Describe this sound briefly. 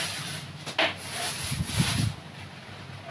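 Paint roller on a long extension pole rolling paint onto a wall: a rubbing swish in repeated back-and-forth strokes, with a few sharp knocks here and there.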